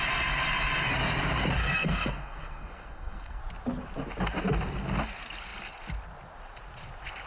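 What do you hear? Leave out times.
Ice auger drilling through lake ice.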